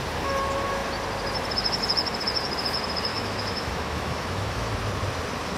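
Rural outdoor ambience: a steady background hiss, with a short whistled note about half a second in and a high trill lasting a couple of seconds.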